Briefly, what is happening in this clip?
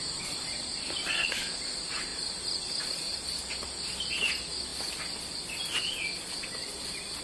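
Crickets trilling steadily in an evening insect chorus.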